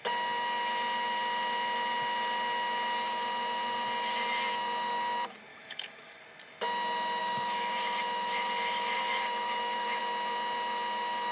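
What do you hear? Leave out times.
Metal lathe drilling into a mild steel block with a twist drill held in a chuck on the spindle.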